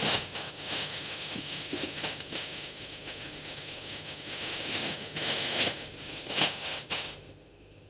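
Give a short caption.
A clear plastic bag crinkling and rustling as cubes of raw pumpkin are pushed into it by hand, with small clinks of a stainless-steel utensil against a plastic tray.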